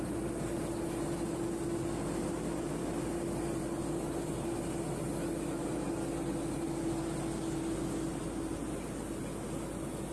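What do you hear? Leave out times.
Chunyu 4LZ-7 combine harvester running at close range while it unloads grain onto a pile.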